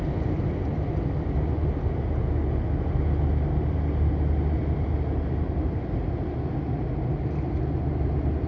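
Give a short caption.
Steady low rumble of a passing cargo ship's engines, with an even hiss over it.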